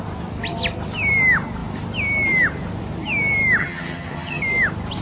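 A handler's sheepdog whistle commands steering a working collie on the fetch. There is a short rising-and-falling whistle, then four whistles that slide down in steps, then another rising-and-falling whistle near the end.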